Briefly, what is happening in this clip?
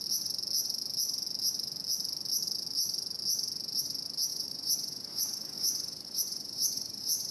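Insects chirping steadily.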